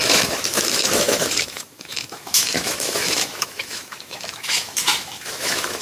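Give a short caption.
Popcorn being crunched and chewed, in irregular bursts with short pauses.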